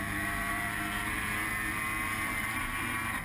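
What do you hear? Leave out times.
Mazda RX-7's rotary engine running hard at racing speed, its note rising steadily under acceleration and falling back several times as the car slows for corners, over constant road and wind noise.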